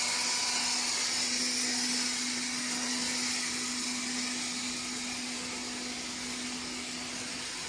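Continuous frying machine running under test: a steady mechanical hum and whir from its motors, with the mesh-belt conveyor drive and oil circulation pump switched on.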